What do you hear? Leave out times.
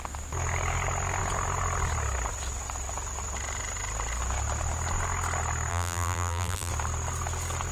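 Insects chirring in one steady high-pitched tone, over a low rumble.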